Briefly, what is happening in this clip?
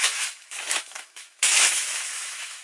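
Bubble wrap and a clear plastic bag crinkling and rustling in irregular bursts as a package is unwrapped.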